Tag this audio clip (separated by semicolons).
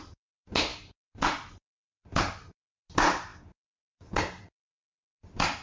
loud; percussion